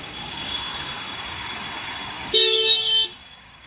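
A car horn honks once, a single loud, flat-pitched blast of under a second, over a steady outdoor hiss.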